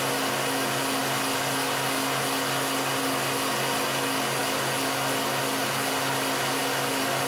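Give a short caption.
Belt-driven 3D-printed supercharger on a test bench, spun at about 9,000 rpm by an electric motor for a boost-pressure test. It spins up to a steady hum with a high whine and runs there.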